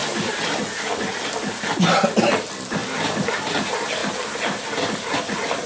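Steady watery noise with many small irregular crackles, and a louder knock about two seconds in.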